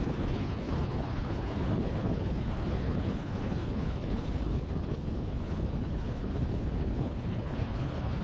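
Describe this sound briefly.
Loud, steady wind noise from high-speed airflow over a helmet-mounted action camera's microphone in wingsuit flight, a constant low rushing with no breaks.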